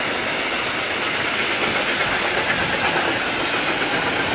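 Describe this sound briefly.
A train passing.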